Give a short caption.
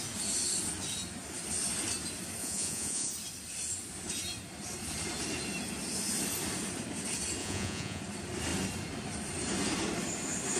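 Double-stack intermodal freight cars rolling past at speed: a steady rumble of steel wheels on rail with repeated clicks over the rail joints and brief high metallic squeals now and then.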